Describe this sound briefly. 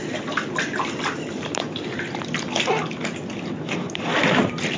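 Border collie puppy splashing and lapping water in his bowl: irregular sharp splashes and drips throughout.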